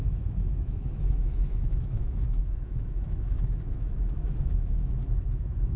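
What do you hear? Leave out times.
Car interior noise while driving on a snow-packed road: a steady low rumble of engine and tyres heard from inside the cabin.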